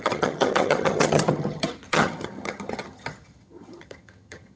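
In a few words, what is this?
skateboard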